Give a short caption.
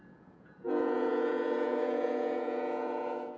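GE ES44C4 diesel locomotive's air horn sounding two long blasts.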